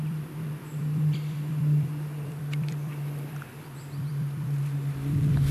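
A steady low hum runs under a few faint high ticks and chirps. About four and a half seconds in, footsteps start swishing through tall grass and undergrowth.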